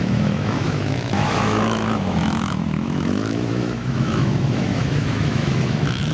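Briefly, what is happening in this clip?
Racing quad engines revving hard, their pitch repeatedly rising and falling as the riders work the throttle and shift through the course.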